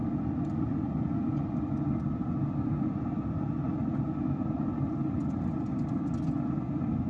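Steady low rumbling noise throughout, with a few faint light clicks of metal tongs setting short ribs down on a steel grill grate.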